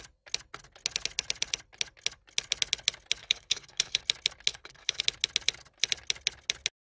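Rapid typewriter keystrokes clacking in quick runs of several strikes a second, with brief pauses, cutting off abruptly about six and a half seconds in.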